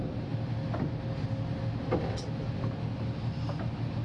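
A tour boat's engine running with a steady low hum as the boat pushes through floating glacier ice, with a few sharp knocks of ice against the hull, the loudest right at the start.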